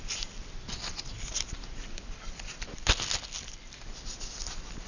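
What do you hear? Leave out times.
Gloved hands working yeast doughnut dough on a wooden board: kneading, tearing it into pieces and rolling them into balls, a close run of soft squishes, tears and light taps.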